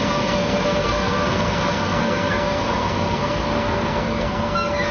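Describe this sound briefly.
Freightliner Class 86 AC electric locomotives running past at speed with a container train: a steady motor whine over the rumble of wheels on rail. The sound eases a little as the locomotives draw away and the container wagons roll by.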